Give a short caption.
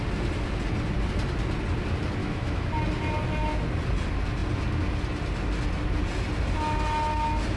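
Cab noise of a WAP-4 electric locomotive running under power: a steady, loud rumble.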